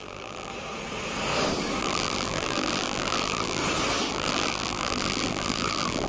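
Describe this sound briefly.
Thunderbird limited express electric train passing through the station at speed without stopping, its wheels running on the rails.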